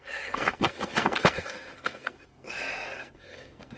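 A person breathing and sniffing close to the microphone, with a burst of rustling and quick clicks over the first second and a half, then a breath out about three seconds in.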